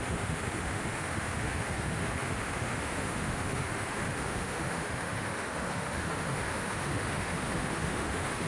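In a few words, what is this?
firecrackers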